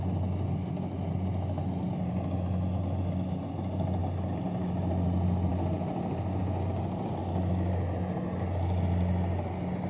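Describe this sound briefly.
Kubota DC68G Harvesking crawler combine harvester running under load as it cuts and threshes a standing grain crop.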